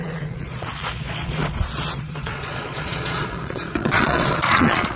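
Electric-fence gate handle and polywire being handled at a fence post: brief rustling and a few clicks about three and a half seconds in, over a faint steady low hum.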